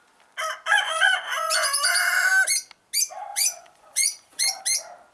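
A rooster crows once, a loud call of about two seconds starting about half a second in. It is followed by about five short, sharp calls from the flock.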